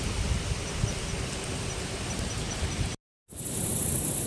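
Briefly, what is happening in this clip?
Outdoor natural sound in several clips joined end to end, with brief dropouts between them.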